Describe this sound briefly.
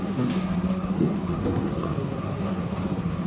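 Steady electrical or ventilation hum of a small room, with a few faint clicks.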